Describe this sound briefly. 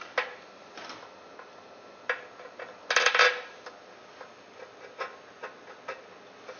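Scattered metallic clinks and scrapes of steel parts and hand tools being handled.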